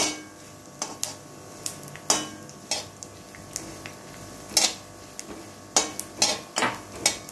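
Spatula stirring and knocking against a metal kadhai as cashews, almond flakes and chironji are lightly roasted in ghee, with a faint sizzle underneath. The knocks and scrapes come irregularly, about one or two a second.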